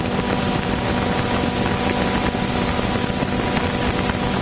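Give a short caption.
Multirotor drone's motors and propellers humming steadily, a constant whine made of several held tones with no change in pitch.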